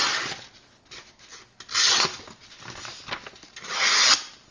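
Big Idea Design Ti Pocket Knife II's M390 blade slicing through a sheet of paper: three slicing cuts about two seconds apart, each lasting about half a second, with light paper rustling between them. It is a sharpness test, and the edge is very sharp straight out of the box.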